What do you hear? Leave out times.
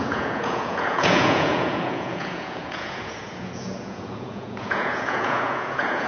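Table tennis rally: the celluloid ball clicks off the bats and the table again and again at an uneven pace. Each hit rings on in a large, echoing hall.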